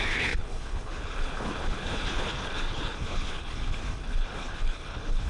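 Wind buffeting the microphone over sea water washing among shoreline rocks, with a short loud rush of noise in the first half second.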